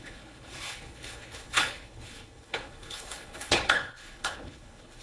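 Sharp knocks and clacks of wooden framing studs being handled: one about one and a half seconds in, then a loud pair close together about two seconds later, with a few lighter taps and a faint steady hum.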